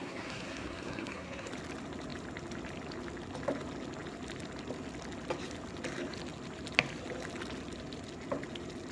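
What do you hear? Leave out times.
Pan of lentil soup bubbling at a simmer, with a faint steady hum underneath. A few short sharp clicks of kitchen utensils against the pan.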